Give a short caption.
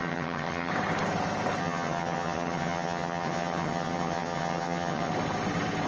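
Motor vehicle engine running steadily at low speed, a constant hum.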